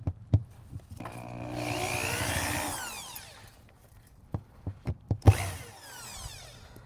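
Handheld power drill revved twice: its motor whines up and winds back down, then a shorter burst fades away near the end, with a few clicks and knocks of handling the chuck and rod in between.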